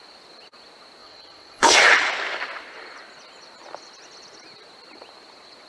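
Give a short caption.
Three .22 rimfire gunshots from a Heritage Rough Rider single-action revolver.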